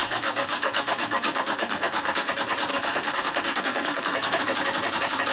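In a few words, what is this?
solenoid engine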